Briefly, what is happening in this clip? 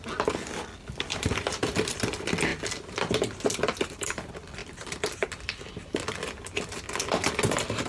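Plastic-windowed cardboard toy box being handled and torn open: irregular crinkling and tearing of the packaging.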